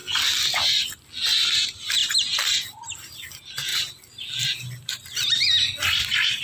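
Footsteps rustling through dry grass and weeds, in patches, with a few short bird chirps.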